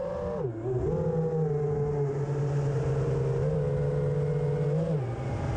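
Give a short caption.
Small multirotor drone's electric motors whining, heard through its onboard camera, the pitch rising and falling with the throttle.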